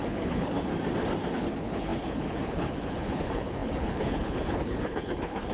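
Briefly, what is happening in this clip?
Covered hopper cars of a Union Pacific grain train rolling steadily past, with loud, continuous wheel-on-rail noise.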